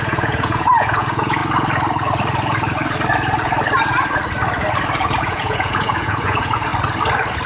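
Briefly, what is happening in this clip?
Steady rush of water spilling over rocks into a small irrigation channel pool.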